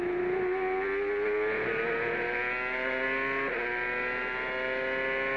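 Toyota turbocharged V8 of a 2002 CART Champ Car accelerating hard out of a corner, its pitch climbing steadily. Upshifts come about one and a half and three and a half seconds in, each briefly dropping the pitch before it climbs again.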